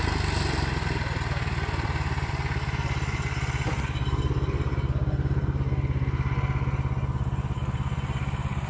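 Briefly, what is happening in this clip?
Portable band sawmill's engine running steadily at speed while the saw head is pushed along a log.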